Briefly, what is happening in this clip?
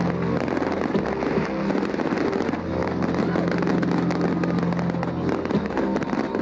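Fireworks bursting and crackling over a large bonfire in dense, continuous volleys.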